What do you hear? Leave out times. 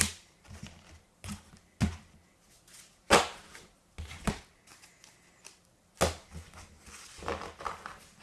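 Trading cards being handled in plastic sleeves and hard plastic top loaders: scattered clicks, taps and short plastic rustles, with a dozen or so sharp knocks as the holders are set down on the table.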